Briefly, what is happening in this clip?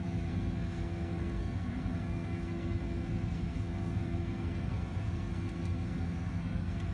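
Boeing 737-800's CFM56-7B turbofan engines at takeoff power, heard from inside the cabin: a loud, steady rumble with the engines' buzzsaw drone of several held tones over it.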